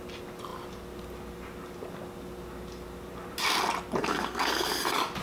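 Milk being slurped straight from a cereal bowl: a run of loud, irregular slurps beginning a little past halfway, after a quiet stretch.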